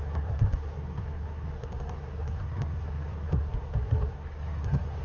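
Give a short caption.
Typing on a computer keyboard in four short bursts over a steady low hum.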